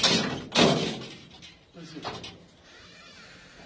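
Banging on a wooden door with the hand, in two loud rapid flurries of knocks in the first second.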